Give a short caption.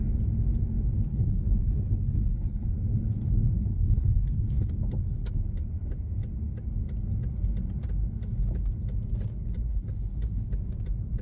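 A car driving along a road, giving a steady low rumble of engine and road noise.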